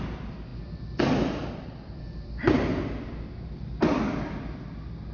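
Focus mitts smacking into a boxer's gloves and forearms as he covers up, four hard thuds about one and a half seconds apart, each trailing off with a short echo.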